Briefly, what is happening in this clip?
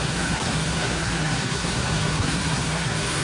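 Steady outdoor ambience.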